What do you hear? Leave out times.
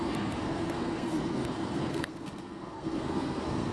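Cabin noise of a Boeing 747-400 taxiing: the steady rumble and hum of its jet engines at low power, heard from inside the cabin.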